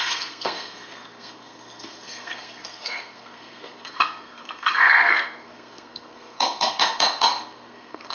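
Metal kitchen utensils clinking and scraping while a metal measuring cup scoops bread flour, with a quick run of about six sharp metallic clinks around six and a half seconds in.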